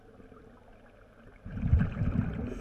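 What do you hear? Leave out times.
Underwater, along the hull.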